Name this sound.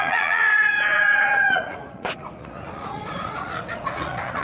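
chicken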